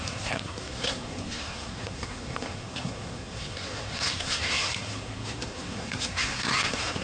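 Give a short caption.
Hands squelching and splashing in wet mud and shallow puddle water.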